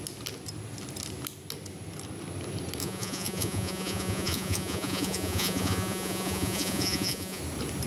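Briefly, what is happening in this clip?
Scattered metallic clicks and clinks of a special key and spanner working on the governor end of a PE inline diesel injection pump as the flyweight nut is undone, heard over a steady background noise.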